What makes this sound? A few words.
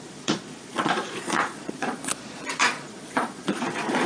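plastic toys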